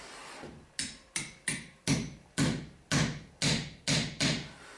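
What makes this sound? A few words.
hammer and chisel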